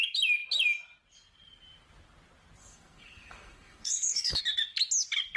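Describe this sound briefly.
Chestnut-capped thrush (anis kembang) singing.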